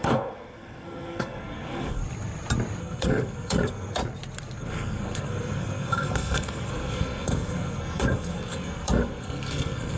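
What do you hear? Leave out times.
Meat cleaver chopping raw chicken on a thick round wooden chopping block: sharp, irregular strikes, some single and some in quick pairs, over a steady low hum.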